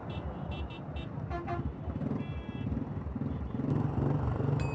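Motorcycle engine running on the road, getting louder in the second half as the bike speeds up. Vehicle horns toot several times in short blasts, a few in the first two seconds and one more near the end.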